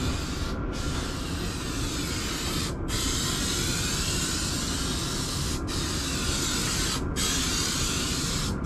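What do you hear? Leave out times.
Aerosol can of spray adhesive hissing as it is sprayed along a fabric strip over a foam tile seam.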